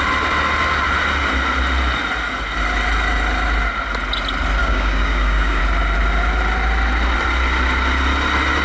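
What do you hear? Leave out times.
Go-kart engine running at speed, heard from an onboard camera on the kart, its pitch rising and falling as the kart brakes and accelerates through corners, over a steady low rumble.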